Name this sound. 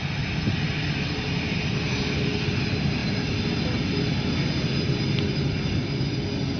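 jet engine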